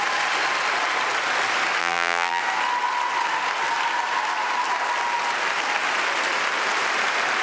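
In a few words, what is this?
applause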